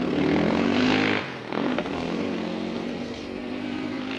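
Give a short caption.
A motor engine revving, its pitch rising and falling as it speeds up and eases off.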